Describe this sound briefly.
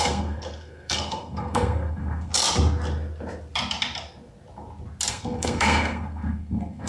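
Hand ratchet wrench clicking in short, uneven runs as the mounting screws of a pressure washer's water pump are undone.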